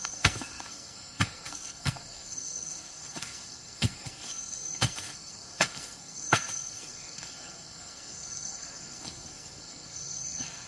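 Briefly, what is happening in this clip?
Steady chorus of forest insects.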